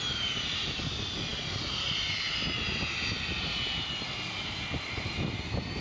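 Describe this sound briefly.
Delta MD-88's rear-mounted Pratt & Whitney JT8D turbofan engines running at taxi power: a steady rumble and hiss with a high whine.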